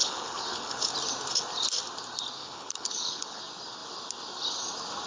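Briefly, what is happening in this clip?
Irregular sharp clicks of a female chaffinch pecking at and cracking sunflower seeds on a wooden feeder tray, with faint short chirps of other birds in the background.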